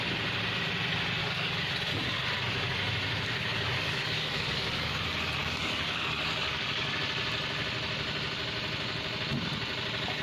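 An engine running steadily at idle: a low hum with a fast, even pulse.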